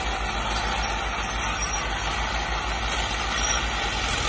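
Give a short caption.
Fiat 60C crawler tractors' engines running steadily under load while working a field in ploughing.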